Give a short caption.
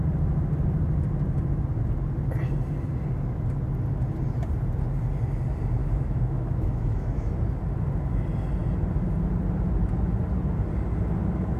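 Steady road and tyre rumble with engine noise inside the cabin of a 2016 Cadillac Escalade ESV at highway speed.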